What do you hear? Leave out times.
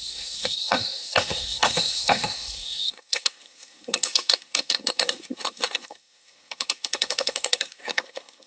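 Wooden boards being knocked and struck by hand tools while a small nest box is built.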